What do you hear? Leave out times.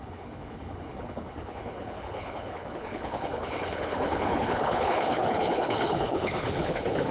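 NJ Transit commuter train of Multilevel coaches passing close by.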